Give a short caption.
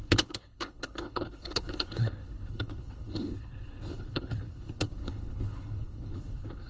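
Irregular clicks, knocks and metallic rattles of hands working the clutch pedal linkage under a Land Rover Discovery's dash, freeing the master cylinder pushrod from the back of the pedal, over a steady low hum.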